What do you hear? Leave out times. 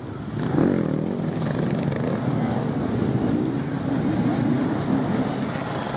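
Enduro motorcycle engines revving up and dropping back as riders pass close by on dirt, the pitch rising and falling repeatedly. Several short takes are cut together, so the sound changes abruptly a few times.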